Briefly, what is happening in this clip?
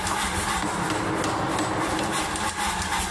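Power hammer running, with a fast, even knocking rhythm that carries on throughout.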